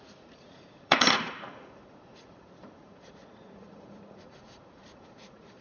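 A small metal ratchet part clinks sharply against metal about a second in, with a brief high ring as it dies away. Around it, faint rubbing and light ticks of a shop towel wiping the small parts.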